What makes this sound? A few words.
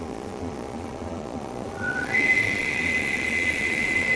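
table saw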